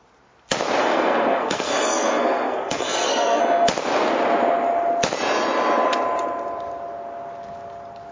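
Five shots from a Smith & Wesson 642 J-frame .38 Special revolver, about one a second with a slightly longer pause before the last, echoing and dying away over a few seconds. Steel targets ring after the hits.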